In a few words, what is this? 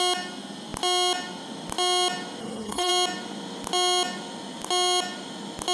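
TIG welder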